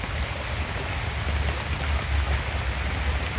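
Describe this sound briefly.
Steady rain falling on garden foliage, with scattered individual drop ticks over a low rumble.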